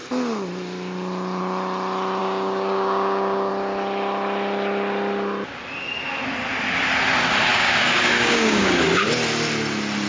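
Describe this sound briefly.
BMW hill-climb car's engine running hard under race driving, its note holding and stepping in pitch.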